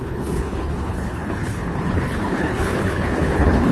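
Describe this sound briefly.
Street traffic.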